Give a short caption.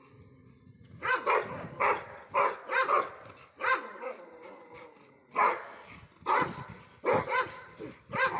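Dogs barking over and over in quick runs of short barks.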